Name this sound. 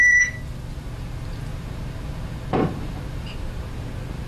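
oven beeper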